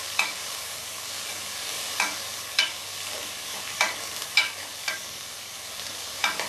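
Sliced onions, curry leaves and green chillies sizzling in hot coconut oil in an aluminium pressure cooker, stirred with a steel ladle that clinks against the pot about nine times, often in quick pairs.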